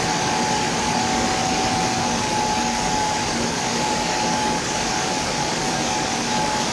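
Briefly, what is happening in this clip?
Industrial cut-vegetable washing machine running: a steady rush of water and air with a constant machine whine and hum.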